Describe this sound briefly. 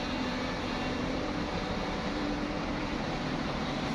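Hyundai crawler excavator's diesel engine running steadily as it digs, its tone shifting as the work goes on.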